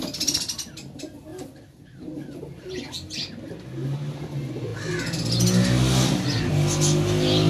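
Domestic pigeons cooing: a low, repeated rolling coo that starts about halfway through and grows louder toward the end. A few brief rustles come before it.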